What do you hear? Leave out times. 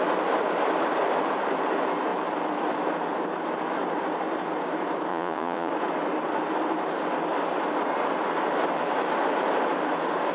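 Steady in-cabin tyre and engine noise of a car with a 1.9 diesel engine cruising along an open road, the level unchanging throughout.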